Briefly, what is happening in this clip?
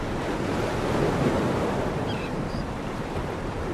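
Ocean waves washing and breaking in a steady rush, with slow surges that build and fall back.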